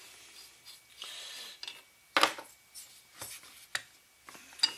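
Handling noises from a chainsaw engine's metal parts on a workbench as the cylinder is taken in hand: a short rub, then a sharp metal click about halfway through and a few lighter clicks after it.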